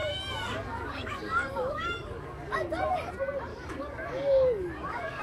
Kids playing after school.
19°C
16 km/hr 230
England, United Kingdom, 30 March 2021, 15:41